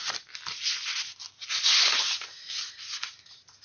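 Paper rustling and handling noise from a paperback book being lowered and its page turned: a series of soft rustles, loudest about two seconds in.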